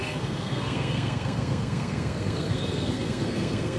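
Road traffic noise: a loud, steady rumble of passing vehicles with no breaks.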